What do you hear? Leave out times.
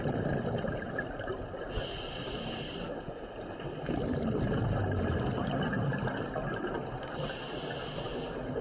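Scuba diver breathing through a regulator underwater.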